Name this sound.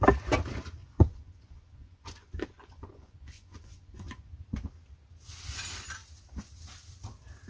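wood handling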